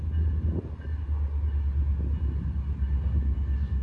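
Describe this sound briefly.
Diesel freight train approaching and passing close by: a low locomotive rumble that grows steadily louder.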